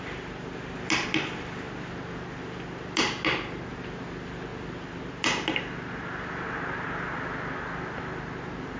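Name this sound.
push button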